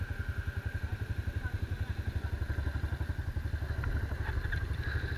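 ATV engine running at low revs, a steady, fairly quiet low-pitched chugging pulse, with a faint steady whine above it.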